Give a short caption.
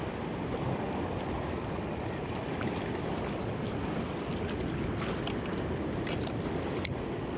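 Sea waves washing steadily at the shore.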